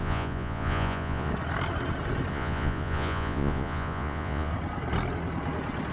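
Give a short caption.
A farm tractor's diesel engine running steadily, heard close from the driver's seat.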